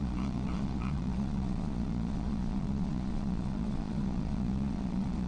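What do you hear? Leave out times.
Sprinter motorhome on the move: a steady, loud engine and road rumble.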